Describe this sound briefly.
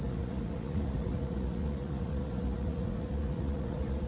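Cabin sound of a Waratah A-set double-deck electric train under way: a steady running rumble with a constant hum held at one pitch.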